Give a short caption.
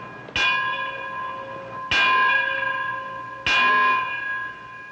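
Church bell hand-rung in a small belfry.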